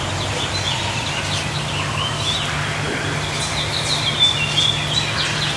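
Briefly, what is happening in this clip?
Birds chirping and twittering in the background over a faint, steady low hum.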